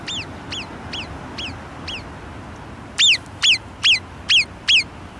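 Alpine marmot alarm calls: a series of short, sharp whistles, each falling quickly in pitch, about two a second. The second half holds a run of five much louder whistles. The calls warn the colony of danger.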